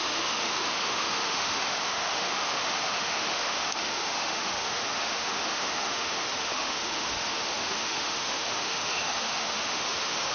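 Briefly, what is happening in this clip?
Flash-flood water rushing steadily down a normally dry creek bed, pouring over rock ledges and stones.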